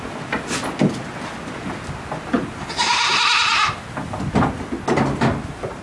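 A three-week-old goat kid bleats once near the middle, a loud, high call lasting about a second. Scattered light knocks sound before and after it.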